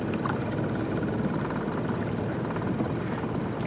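Small outboard motor running steadily at trolling speed on a 12 ft aluminium boat, with a brief splash near the end as a perch is lifted out of the water.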